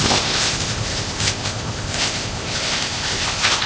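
Irregular soft rustling and scraping from hands working a raw blue crab on a plastic cutting board, with a sharper rustle about three and a half seconds in, over a steady low hum.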